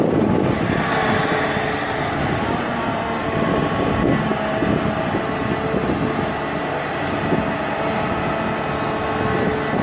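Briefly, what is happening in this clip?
Caterpillar 320D hydraulic excavator at work: its diesel engine and hydraulic pump run with a steady whine.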